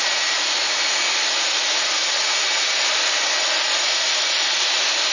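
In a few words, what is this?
jet engine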